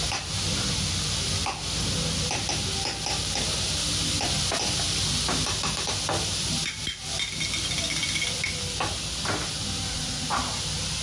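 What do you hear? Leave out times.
Food sizzling on a hibachi steel griddle.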